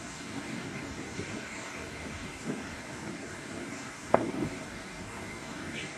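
Multi-blade rip saw machines running with a steady mechanical din, with wooden slabs knocking as they are handled: two louder knocks, about four seconds in and again near the end.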